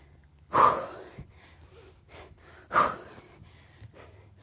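A woman's hard breaths out with the effort of lifting a dumbbell, twice, about two seconds apart.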